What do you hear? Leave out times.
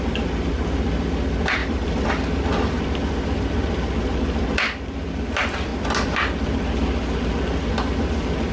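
Knife chopping broccoli on a cutting board: about eight sharp, irregularly spaced chops over a steady low background hum.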